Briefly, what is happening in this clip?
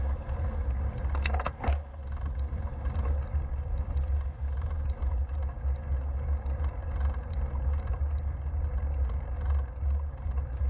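Steady wind rumble and tyre noise on a bicycle-mounted action camera riding on asphalt.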